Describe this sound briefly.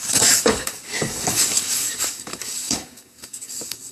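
Plastic clicks, knocks and rustling as the under-dash fuse box cover of a 2002 Honda Accord is unclipped and pulled off by hand.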